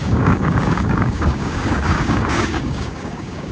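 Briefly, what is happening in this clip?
Wind rushing over the microphone mixed with the scrape of edges sliding over packed snow during a downhill run, swelling and fading in long waves.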